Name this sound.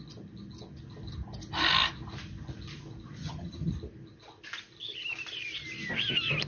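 scissors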